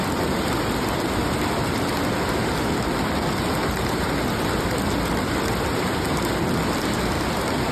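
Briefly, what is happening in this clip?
Heavy typhoon rain falling steadily onto a flooded street: a dense, even hiss that does not let up.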